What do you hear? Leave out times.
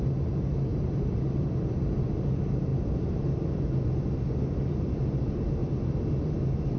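Steady cabin noise of a Boeing 717 in flight, its rear-mounted Rolls-Royce BR715 turbofan engines giving a constant low drone.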